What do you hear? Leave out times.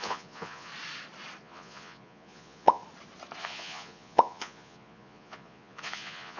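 Plastic and paper packaging rustling and crinkling as it is handled on a desk, with scattered light taps.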